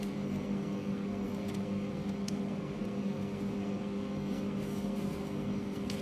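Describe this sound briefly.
A steady mechanical hum with a low drone runs throughout. Over it come a few faint, scattered crinkles and ticks as a protective plastic wrapper is peeled off a small action camera.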